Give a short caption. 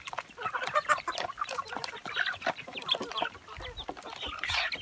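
A large flock of chickens feeding, clucking continuously with many short calls overlapping one another.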